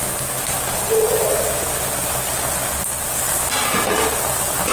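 Clams sizzling steadily in a hot frying pan, with a few clicks and scrapes of a steel spoon against the pan as a thick masala paste is added.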